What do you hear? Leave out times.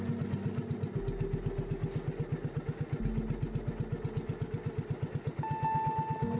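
Small outrigger boat's engine running steadily under way, with a fast, even beat.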